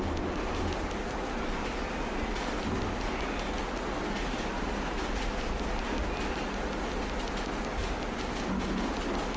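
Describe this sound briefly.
Steady hiss of background noise with a low electrical hum, the room tone picked up by a voice-over microphone.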